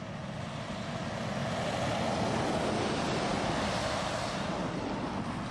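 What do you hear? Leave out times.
Articulated lorry with a curtain-sider trailer driving past on a wet road: low diesel engine rumble under a broad hiss of tyres on the wet surface.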